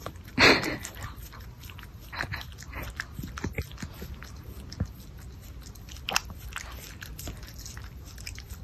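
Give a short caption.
Chihuahua licking a person's face: faint, wet lapping and smacking clicks.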